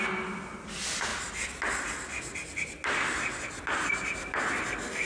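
Chalk writing on a blackboard: scratchy strokes, each starting with a sharp tap as the chalk meets the board, about six times.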